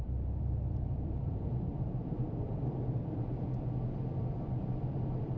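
A car cruising at a steady speed, heard inside the cabin: an even, low engine drone with road rumble.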